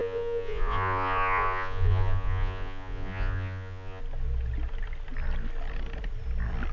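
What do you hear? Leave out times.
Whale calls.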